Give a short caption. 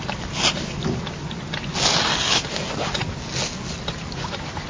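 Short strokes of a blade cutting through a car-wash sponge.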